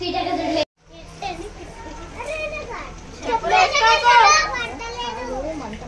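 Children's voices talking and calling out over one another, after a brief silent break about a second in.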